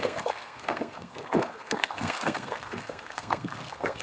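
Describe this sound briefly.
Small waves lapping and slapping against the side of a small boat.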